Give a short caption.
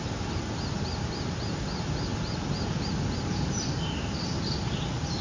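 Outdoor ambience: a steady low rumble with small birds chirping faintly.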